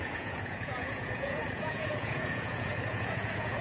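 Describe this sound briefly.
Street traffic heard from a moving motorcycle, its engine running steadily under the traffic noise.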